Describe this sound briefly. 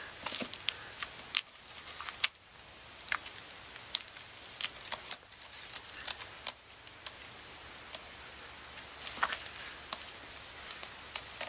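Kitten playing at a sisal-rope scratching post and a feather wand toy: its claws scratch and snag on the rope, heard as scattered, irregular sharp clicks and scratches over a faint low hum.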